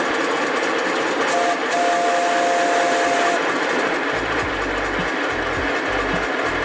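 Miniature 0-6-2 live steam locomotive running with its wheels turning free on a raised stand, a steady hiss. The hiss breaks off briefly just after six and a half seconds in and then comes back.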